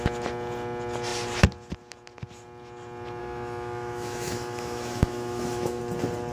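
Steady electrical buzz, like mains hum, with a few sharp knocks, the loudest about one and a half seconds in.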